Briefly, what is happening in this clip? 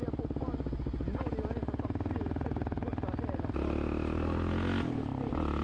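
Yamaha Raptor 700R ATV's single-cylinder four-stroke engine running while riding.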